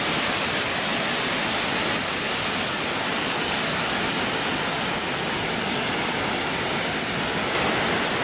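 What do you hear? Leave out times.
Steady rush of falling water from a waterfall and a shallow stream running over gravel.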